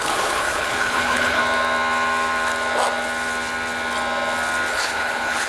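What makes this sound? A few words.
sprayer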